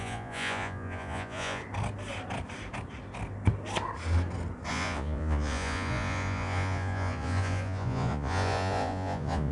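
Scissors cutting through a large sheet of paper along a drawn waistcoat pattern, the paper rustling and crackling as it is cut and smoothed flat by hand, with a sharp click about three and a half seconds in.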